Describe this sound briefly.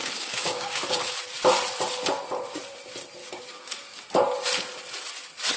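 Crumpled aluminium foil crinkling and rustling as young kittens scramble and wrestle on it, with short kitten mews a few times.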